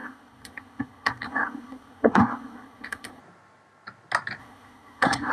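Typing on a computer keyboard: irregular keystroke clicks, with one louder click a little past two seconds in.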